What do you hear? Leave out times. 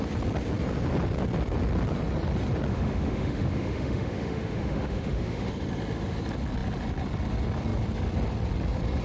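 Vintage Vespa scooter's two-stroke single-cylinder engine running steadily under way.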